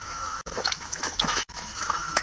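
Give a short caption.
Close-miked mukbang eating: a person biting and chewing curry-soaked food eaten by hand.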